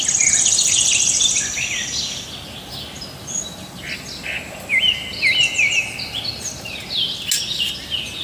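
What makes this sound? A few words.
bird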